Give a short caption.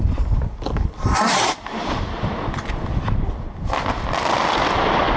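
A single firework going off inside a concrete cooling tower.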